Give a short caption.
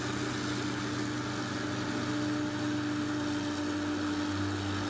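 Caterpillar motor grader's diesel engine running steadily while the blade grades dirt.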